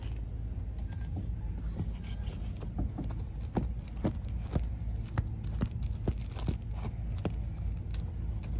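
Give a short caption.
Bagged and boarded comic books being flipped through in a cardboard box: plastic sleeves crinkling and scraping, with a run of sharp clicks as the books slap against each other, over a steady low hum.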